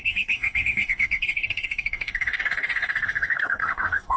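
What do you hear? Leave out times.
White-rumped shama (murai batu) singing loudly and continuously. Its varied whistled phrases rise and fall, beginning with a run of repeated short whistles.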